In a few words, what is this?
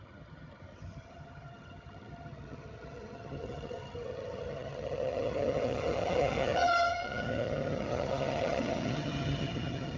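train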